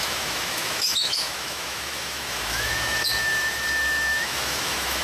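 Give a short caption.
Lovebird giving its long, rapid, high-pitched chattering trill ("ngekek") in bursts, over a steady hiss of rain.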